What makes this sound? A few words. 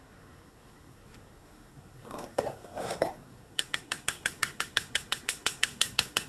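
paintbrush tapping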